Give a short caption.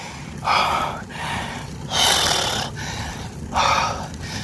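A cyclist breathing hard from the effort of a steep climb.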